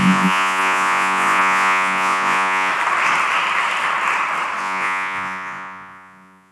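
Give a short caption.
Audience applauding steadily.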